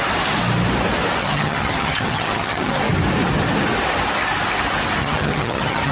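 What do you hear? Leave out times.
Insulated glass production line machinery running with a steady hiss, with a few light clicks and some low knocks scattered through it.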